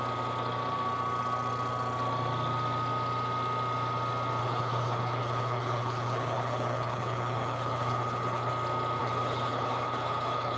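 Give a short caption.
Benchtop mill-drill running steadily with a hum and a high whine while its drill bit bores into a metal oil pump housing.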